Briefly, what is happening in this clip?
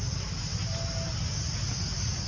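Steady high-pitched insect chorus over a constant low rumble.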